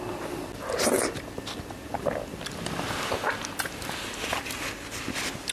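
Close-miked mouth sounds of eating cocoyam fufu and ofe nsala soup by hand: soft chewing with scattered small wet clicks and smacks, one louder about a second in.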